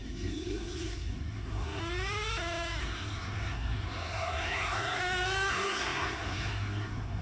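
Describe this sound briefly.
Traxxas Revo 3.3 nitro RC truck's small two-stroke glow engine revving hard and falling back again and again.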